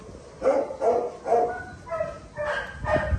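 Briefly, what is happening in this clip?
Pit bull puppies play-fighting, giving short barks and yips in quick runs.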